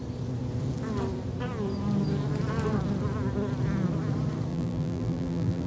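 Honeybees humming steadily at the entrances of a wooden beehive.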